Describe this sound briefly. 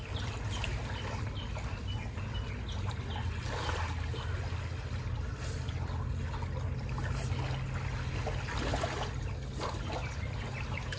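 Water lapping and trickling, with many small crackles and a steady low hum underneath.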